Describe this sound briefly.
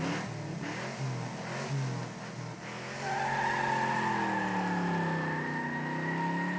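Car engine revving.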